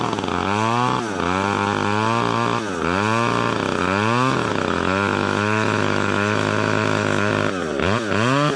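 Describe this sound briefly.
Chainsaw with a square-file hand-sharpened chain, the saw's bar working back and forth in a tree's face cut to shave the notch clean.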